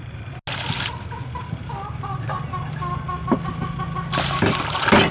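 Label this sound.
washing vegetables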